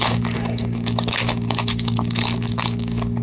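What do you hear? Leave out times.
A Bowman Chrome baseball card pack's wrapper being torn open and crinkled by gloved hands.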